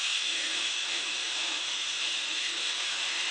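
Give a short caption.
WORX WU806 cordless angle grinder spinning up with a high whine.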